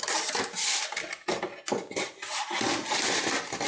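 Cardboard lid of a tight-fitting model kit box rubbing and scraping against the box as it is worked off in a series of short, uneven pulls.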